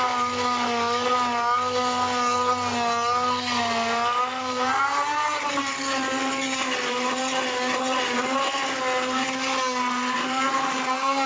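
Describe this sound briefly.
Chicago Electric oscillating multi-tool with a carbide masonry blade grinding thick old mortar off the back of a floor tile.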